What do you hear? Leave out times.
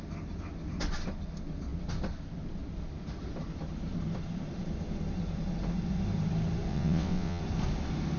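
Sprinter motorhome driving: a steady engine and road rumble.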